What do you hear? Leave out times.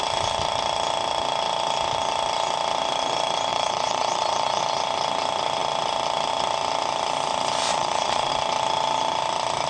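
A/C vacuum pump running steadily, a steady motor whine with several even tones, while the car's A/C system is being evacuated. A few light clicks of hoses and fittings being handled sound now and then.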